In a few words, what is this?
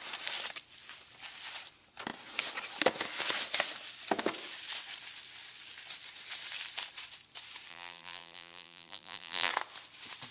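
bubble wrap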